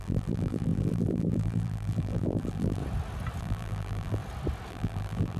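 Wind buffeting the microphone while riding along with road cyclists: irregular low rumbling gusts, with a sharper thump near the end.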